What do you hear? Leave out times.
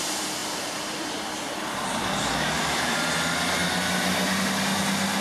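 East Midlands Trains Class 158 diesel multiple unit moving through the station.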